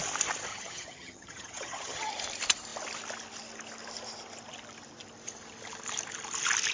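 Irregular bursts of splashing and rustling as a hooked bass is fought and brought in to the bank, over the steady drone of a distant boat motor.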